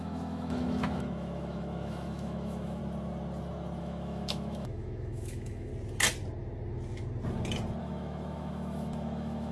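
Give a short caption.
Steady low mechanical hum whose pitch shifts abruptly a few times, with several sharp clicks and taps from tools being handled on the bench.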